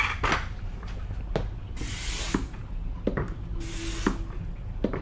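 A hand-pump fluid extractor being pumped three times, each stroke a half-second hiss of air, with clicks of the pump handle in between. It is drawing the old brake fluid out of the clutch slave cylinder's bleeder.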